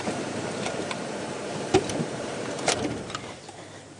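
Game-drive vehicle's engine running steadily, with a couple of sharp clicks; the engine noise falls away near the end.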